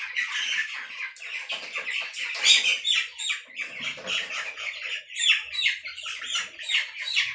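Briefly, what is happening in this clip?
A flock of young broiler chickens peeping and chirping continuously, with some squawks and occasional low thumps as birds are handled into a plastic crate for weighing.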